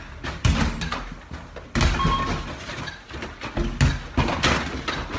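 Balls thudding against the backboard, rims and net frame of an indoor double-hoop arcade basketball game, a hit about every second, with a few short beeps.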